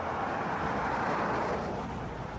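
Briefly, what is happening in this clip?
Road traffic.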